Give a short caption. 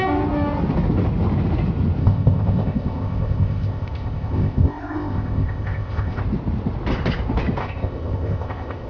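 Express train running at speed, heard from on board: steady rolling noise and wheels clattering over the rail joints.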